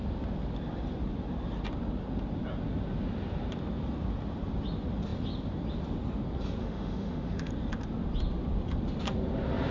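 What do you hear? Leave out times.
Braided fishing line rasping as it saws through the foam adhesive tape behind a car's badge letters.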